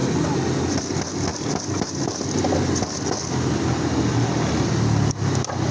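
French fries being tossed with spice mix in a steel bowl, a run of light clattering and rustling through the middle, over a steady din of street traffic.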